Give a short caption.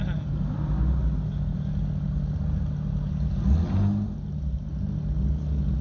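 Sports car engines idling in a slow-moving line.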